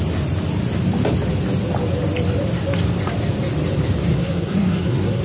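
Crickets chirping steadily, with a high, rapidly pulsing trill over a continuous high drone. A few faint clicks and taps from eating by hand off a plate.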